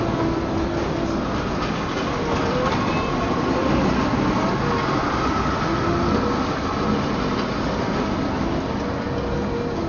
Les Halles, Paris, France - la litanie d'un escalator
il crie et tout le monde s'en fout